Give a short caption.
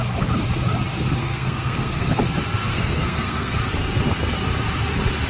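Scooter ridden at a steady cruise: a low, even engine hum under wind and road noise.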